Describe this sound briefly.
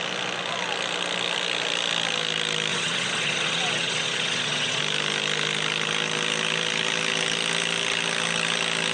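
Stock garden tractor's engine running hard under load at a steady pitch as it pulls a weight-transfer sled.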